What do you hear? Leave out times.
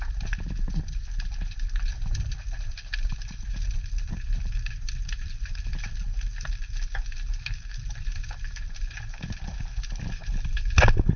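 Underwater sound heard through a camera housing.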